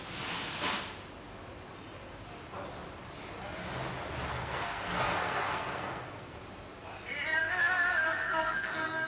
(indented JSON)
{
  "title": "Binyamin mi-Tudela St, Acre, Israel - Market in the morning, Acre",
  "date": "2018-05-03 08:52:00",
  "description": "Alley, Market, Muazin, Good-morning, Arabic, Hebrew",
  "latitude": "32.92",
  "longitude": "35.07",
  "altitude": "9",
  "timezone": "Asia/Jerusalem"
}